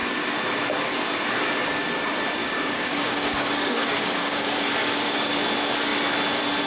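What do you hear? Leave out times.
Canister vacuum cleaner running steadily while its hose nozzle is worked over sofa cushion upholstery: the dry dust-extraction pass done before wet cleaning.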